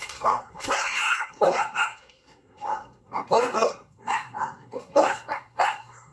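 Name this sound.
dog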